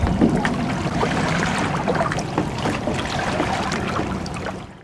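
Shallow water sloshing with many small, quick splashes and drips from herring splashing at the surface. The sound fades out near the end.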